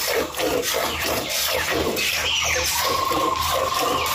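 A cow being hand-milked: squirts of milk hit a stainless steel pail in a steady rhythm, about three a second. A steady high tone joins in about three seconds in.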